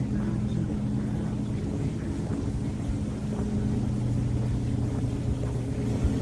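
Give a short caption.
A steady low machine hum.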